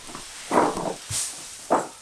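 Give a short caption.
A felled ficus tree's branches and leaves scraping and crackling as the tree is dragged over dirt and concrete, with many small snaps and rustles.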